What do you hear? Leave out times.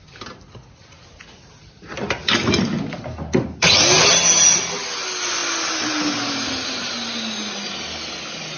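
A few knocks early on.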